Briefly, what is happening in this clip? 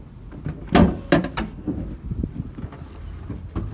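Pickup truck hood being opened by hand.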